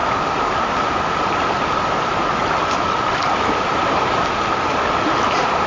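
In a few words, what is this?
ambient noise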